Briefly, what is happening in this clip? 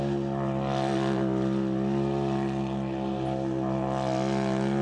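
Polaris RZR side-by-side's engine running hard.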